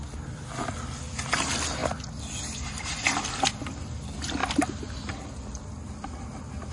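Garden hose running water into a five-gallon plastic bucket of pool filter sand while a hand churns the sand, with steady sloshing and a few louder splashes about one and a half, three, and four and a half seconds in. The sand is being washed: the water is filling up muddy brown with fine dust.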